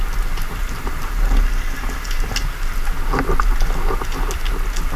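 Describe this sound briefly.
Underwater ambience picked up by a diver's camera.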